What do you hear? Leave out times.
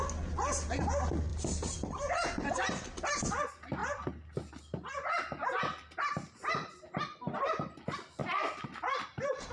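Belgian Malinois barking during bite-sleeve protection training.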